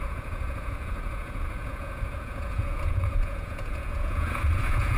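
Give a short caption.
Motorcycle engine running at riding speed on a dirt track, its pitch wavering up and down with the throttle, under a heavy rumble of wind on the microphone.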